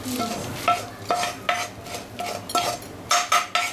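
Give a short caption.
Dry-roasted spice seeds sliding and rattling out of a non-stick kadai onto a steel plate.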